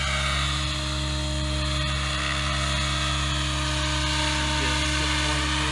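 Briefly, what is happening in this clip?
Align T-Rex 700E electric RC helicopter in flight: the steady whine and buzz of its electric motor, drive gears and spinning rotors.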